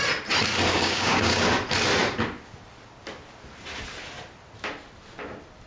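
Cordless drill-driver running for about two and a half seconds, driving a screw into wood to fit a self-closing door hinge, followed by a few short knocks and clicks.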